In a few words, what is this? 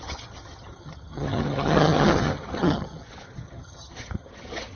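rustling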